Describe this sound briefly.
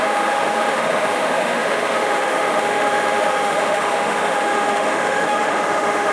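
1967 Belarus tractor's diesel engine running steadily under load while driving a rear rotavator through the soil, with a steady whine of level tones over the engine noise.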